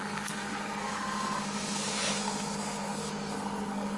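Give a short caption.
Steady low mechanical hum, like an engine running, with a few light clicks and taps now and then.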